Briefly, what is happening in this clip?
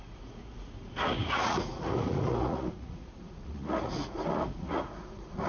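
Hand-held pressure wand spraying water onto the car in short, irregular gushes, heard from inside the car as the attendant pre-washes it.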